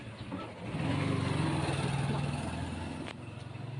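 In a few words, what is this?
vehicle engine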